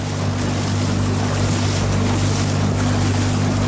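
Small outboard motor on an aluminium coaching boat running at a steady low speed, a constant hum over a steady hiss of water and wind.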